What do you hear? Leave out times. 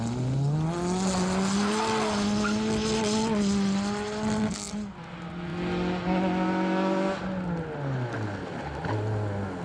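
Small hatchback racing cars driven hard around a tight tyre-marked course. An engine revs up and holds high, drops away as the throttle is lifted.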